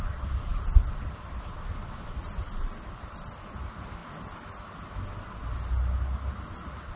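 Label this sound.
bird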